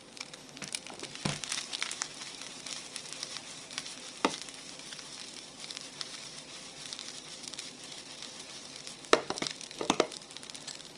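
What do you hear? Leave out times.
Egg-and-butter fried rice sizzling and crackling steadily in a frying pan over a gas burner.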